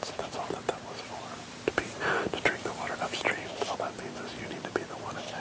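Men speaking in whispers and low voices, too quiet to make out words, with a sharp click about two and a half seconds in.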